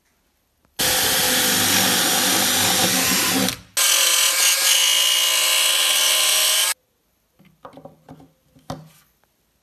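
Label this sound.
jigsaw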